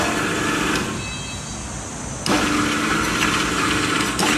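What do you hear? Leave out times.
Electric hoist motor of a block clamp machine running, driving its belt and reducer to wind the steel wire rope and lift the clamp arm.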